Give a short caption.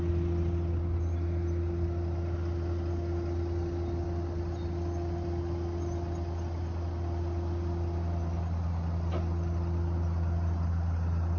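MAN 18-250 truck's diesel engine running steadily while it drives the hydraulic loader crane as the crane is folded to its stowed position.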